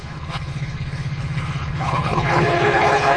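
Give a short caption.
Freight cars rolling past with steady wheel rumble and clickety-clack over the rail joints.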